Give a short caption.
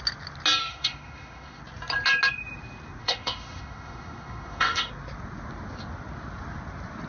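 Galvanized steel pipe and its flanged metal base fitting knocking together as they are handled and fitted.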